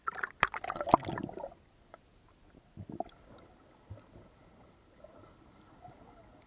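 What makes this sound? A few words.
water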